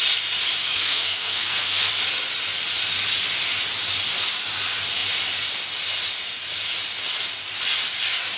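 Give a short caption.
Steam car-wash gun hissing continuously as it jets steam onto a car, a steady high hiss that dips and swells a little.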